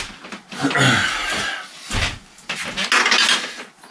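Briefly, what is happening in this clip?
Workshop handling noises: scattered knocks and clinks of metal tools and parts being moved.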